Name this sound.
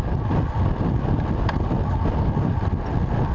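wind noise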